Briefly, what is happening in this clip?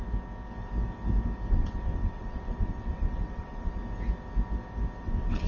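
Steady electrical hum with a low rumble, and a few faint rustles and taps of a small doll head being handled.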